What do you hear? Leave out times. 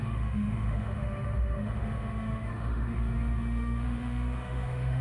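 Renault Clio R3 rally car's 2.0-litre four-cylinder engine at full effort on a special stage: the revs climb and drop sharply with each gear change, several times over.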